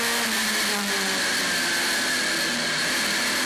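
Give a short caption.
Saloon stock car's engine heard from inside the car, revving up along the straights and easing off into the bends in a repeating cycle.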